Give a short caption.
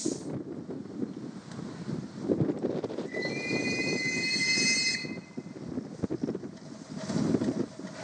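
Steam locomotive Bunty, a narrow-gauge engine built by Neville Smith and Alan Keef in 2010, hisses steadily as steam blows from its open cylinder drain cocks.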